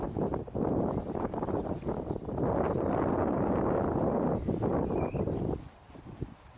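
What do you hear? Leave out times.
Wind buffeting the microphone in gusts.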